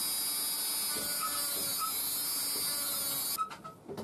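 Dremel rotary tool running at high speed, its worn sanding drum grinding a small lump of steel off a scandi-grind knife blade near the plunge cut. A steady high-pitched whine that cuts off suddenly about three and a half seconds in, followed by a few light clicks.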